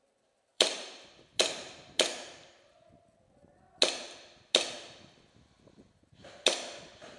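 Six shots from a KJW M1911 gas blowback airsoft pistol, each a sharp crack that echoes briefly in the room: three within about a second and a half, two more a couple of seconds later, and a last one near the end.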